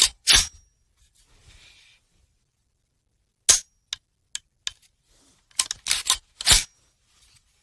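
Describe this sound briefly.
A rifle's charging handle is racked and the trigger dry-fired.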